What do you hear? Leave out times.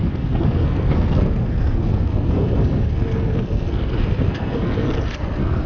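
Wind buffeting a helmet-mounted camera's microphone, with the rumble of a mountain bike's tyres on a fast dirt and gravel descent.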